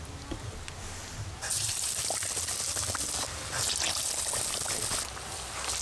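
Batter-coated potato chops dropped into a wok of hot oil: a loud sizzling hiss starts about one and a half seconds in as one goes in, dips, and surges again about three and a half seconds in as the next one goes in, then settles to a lower steady sizzle.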